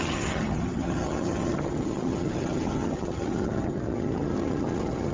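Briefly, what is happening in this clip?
Slow-moving road traffic: vehicle engines running with road noise and a steady drone under them.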